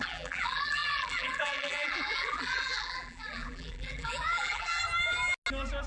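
A group of young children's voices shouting and chattering over one another, high-pitched and lively. The sound cuts out for an instant near the end.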